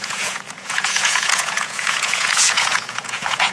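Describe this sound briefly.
Hand rummaging through a zippered canvas bag full of extension cords: fabric rustling and cables shifting.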